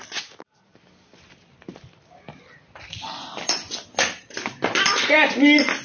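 Voices calling out near the end, after a few sharp knocks; a nearly quiet stretch of about two seconds comes in the first half.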